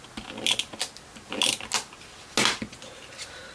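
Glue dot roller dispenser pressed onto paper embellishments to lay glue dots: a run of about six short, sharp plastic clicks and taps, the loudest pair about two and a half seconds in.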